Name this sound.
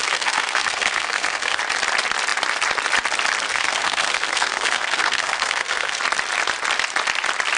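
audience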